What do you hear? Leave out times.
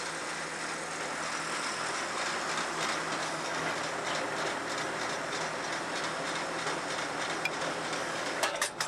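22W cable tool drill rig's engine running steadily.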